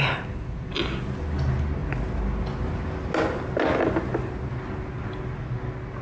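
A plastic telephone handset being hung up on the cradle of a desk phone: two sharp clicks about half a second apart, followed by a few lighter clicks.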